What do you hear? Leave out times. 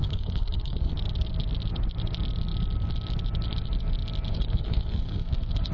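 Wind rushing over a bike-mounted camera's taped microphone at road speed, with a steady clicking from the tape. Underneath, the maxi-scooter's engine note rises and falls gently with speed.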